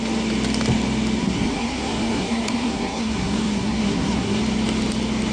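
Diesel engines running steadily at idle: a light truck loaded with oil palm fruit, bogged in mud, and a backhoe loader beside it.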